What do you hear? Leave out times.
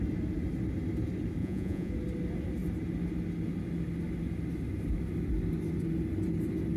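Boeing 737 jet engines at taxi power, heard inside the cabin over the wing: a steady rumble with a low, even hum.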